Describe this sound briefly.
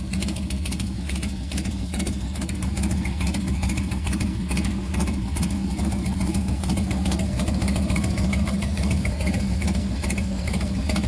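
Harley-Davidson Night Train's 88-cubic-inch V-twin, fitted with a Vance & Hines 2-into-1 Pro Pipe exhaust, fired up and idling.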